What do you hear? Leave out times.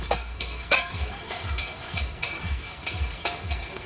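Metal spatula stirring and scraping whole spices (dried red chillies, cumin, coriander seed and panch phoron) as they dry-roast in a metal kadai, in irregular scrapes and clinks.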